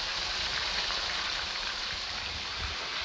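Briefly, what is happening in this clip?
Whole fish deep-frying in a pot of hot oil: a steady sizzle.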